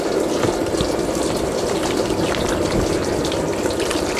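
Sliced wild mushrooms being washed by hand in a plastic basin of water: splashing and dripping as handfuls are stirred and lifted out, over a steady rush of water.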